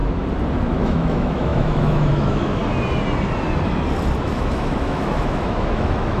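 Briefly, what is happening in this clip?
Road traffic on a busy city street: a steady rumble of passing vehicles.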